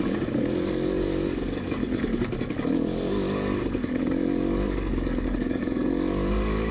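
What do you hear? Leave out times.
Dirt bike engine running under way, its revs rising and falling as the rider works the throttle over rough ground.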